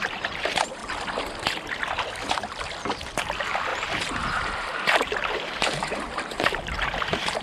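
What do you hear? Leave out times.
Water splashing and lapping against a kayak's bow as it is paddled along, heard close up from a camera on the front deck as a constant, irregular patter.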